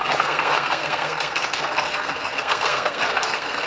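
Two glass jars of whipped coffee being stirred briskly with straws: a fast, continuous clinking rattle of the drinks' contents against the glass that stops abruptly.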